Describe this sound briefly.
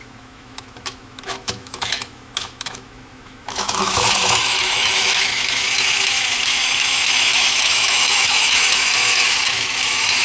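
A few separate clicks.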